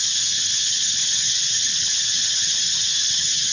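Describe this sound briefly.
Steady, loud, high-pitched drone of an insect chorus in the forest.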